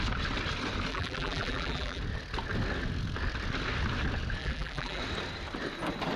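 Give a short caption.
Mountain bike descending rocky dirt singletrack: tyres rolling and crunching over dirt and stones, with frequent knocks and rattles from the bike over rough ground, and wind rushing over the action camera's microphone.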